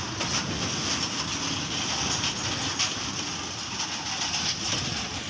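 Container freight wagons rolling past on the rails: a steady rumble of wheels and steel with occasional knocks, the brake van at the tail of the train going by near the end.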